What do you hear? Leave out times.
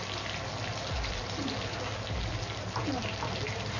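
Freshly ground masala paste sizzling in hot oil, a steady crackle of fine spatters.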